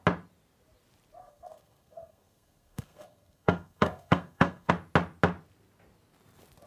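Knocking on a wooden door: a single knock about two and a half seconds in, then a quick run of seven knocks, about three a second.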